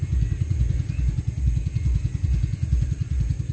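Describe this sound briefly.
A small engine running steadily, with a fast, even low pulse and no change in speed.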